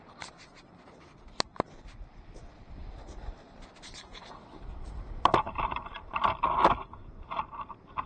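Shingle pebbles scraping and clacking right at the microphone as a small camera is moved over and set down on a pebble beach. A few sharp clicks come in the first two seconds, then a run of loud, gritty crunching from about halfway on.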